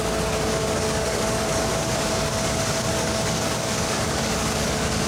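Steady rushing noise on a cruise ship's open deck, with a steady mechanical hum of two tones from the ship's machinery or vents. The lower tone fades out about a second in.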